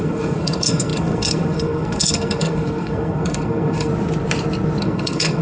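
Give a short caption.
Metal parts of a hand-cranked circular sock knitting machine clicking and clinking as it is handled: a handful of sharp clicks.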